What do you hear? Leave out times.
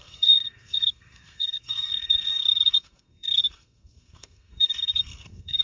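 Metal detecting pinpointer probe beeping as it is pushed around in wet beach sand: a high-pitched beep sounding in short, irregular bursts.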